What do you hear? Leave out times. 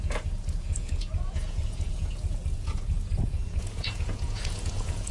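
Battered egg pakoras sizzling and crackling in hot oil in an iron kadhai.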